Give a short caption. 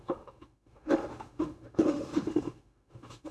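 Close-up eating sounds: irregular chewing and mouth noises near the microphone.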